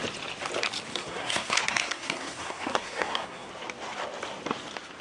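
Footsteps on stone paving: irregular steps and scuffs, busiest about one and a half seconds in.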